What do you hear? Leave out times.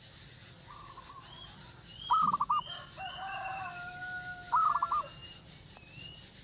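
Zebra dove calling.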